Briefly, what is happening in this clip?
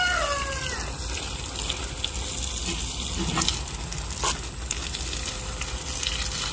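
Water spraying from a garden hose nozzle onto vegetable beds, a steady hiss.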